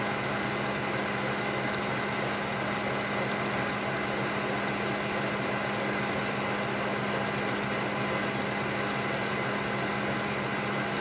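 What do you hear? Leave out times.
Electric stand mixer whipping cream in a steel bowl, its motor and gears running steadily with a constant hum and whine.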